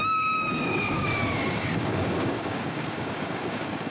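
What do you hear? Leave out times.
A log flume boat going over its big drop.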